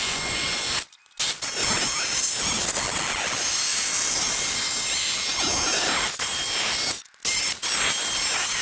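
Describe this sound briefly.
Electric jigsaw cutting through 3/4-inch plywood, a loud rasping buzz with several brief breaks, for most of the first two-thirds.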